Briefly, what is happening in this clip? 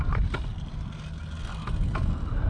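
Kick scooter wheels rolling over skatepark concrete: a steady low rumble that swells and eases, with sharp clicks scattered through it.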